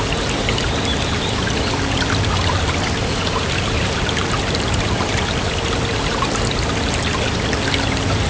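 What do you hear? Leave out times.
Steady running water, trickling evenly.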